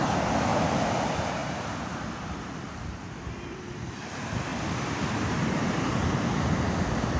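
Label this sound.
wind and surf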